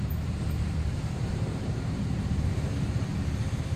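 Steady low rumble of background noise, with no distinct knocks or clicks standing out.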